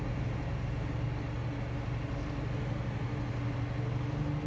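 Unimog truck's engine and drivetrain running steadily, heard from inside the cab as a loud, even low hum; a higher tone joins in near the end.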